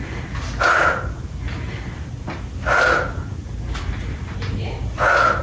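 A woman's short, forceful exhalations, three of them about two seconds apart, breathing out hard on each rep of a Bulgarian split squat.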